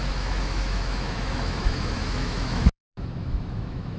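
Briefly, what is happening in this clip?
Steady outdoor street ambience, a hiss of distant traffic with no clear single event.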